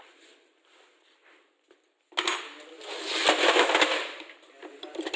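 Small metal parts and hardware clattering and rattling as a hand rummages through a plastic box of screws, fasteners and tape rolls. Faint clicks at first, then a sudden dense rattle about two seconds in that is loudest around the middle and tails off.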